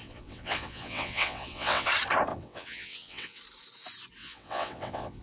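A few faint rustles and scrapes of paper as a page of a paperback coloring book is turned and a hand brushes across it.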